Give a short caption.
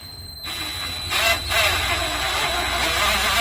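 Bauer cordless drill running, its long bit boring a hole down into 3/4-inch plywood.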